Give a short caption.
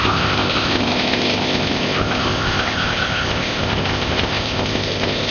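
Rental go-kart engine running at racing speed, heard from on board the kart over a steady rush of wind, with a higher squeal from the tyres coming and going several times through the corners.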